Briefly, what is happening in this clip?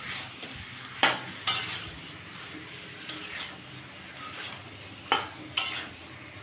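Metal spatula stirring chicken, potato and onion pieces in a kadhai while the masala sizzles and fries in the oil, with no water added.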